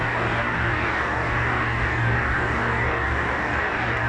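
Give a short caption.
Steady rushing noise of ventilation fans with a constant low hum underneath.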